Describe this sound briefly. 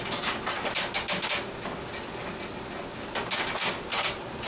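Irregular clicks and light knocks, in several short clusters, as water-cooling tubing and fittings are handled and pushed against the metal frame of a computer case.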